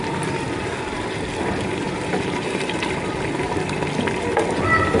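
Cooking oil poured into an open pressure cooker of cooked beef liver gravy, which bubbles steadily on the heat. A brief knock about four and a half seconds in.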